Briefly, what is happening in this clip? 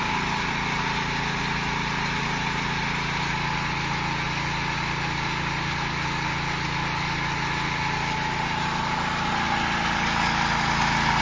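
15 hp gasoline engine running steadily at working speed, driving a grain auger that is conveying sorghum, with the hiss of grain rushing through the tube and pouring out.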